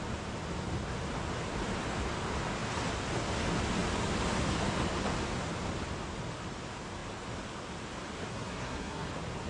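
Sea waves breaking and washing up a small sandy cove, the surf swelling to its loudest about three and a half to four and a half seconds in, then easing.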